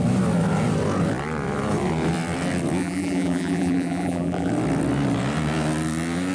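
Several motocross dirt bike engines racing, their pitch rising and falling as the riders throttle on and off through the turns.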